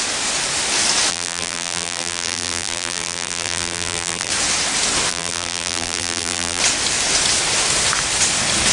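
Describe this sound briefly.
Heavy rain falling steadily on tiled paving and garden plants.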